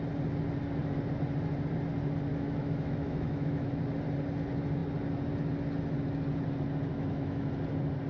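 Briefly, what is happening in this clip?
Scania DC9 diesel engine and driveline of a Scania CL94UB city bus running under way, heard from inside the passenger cabin as a steady drone.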